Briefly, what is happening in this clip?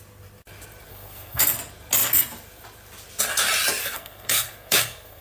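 A metal spoon clinking and scraping against a stainless steel saucepan while the strawberries are stirred.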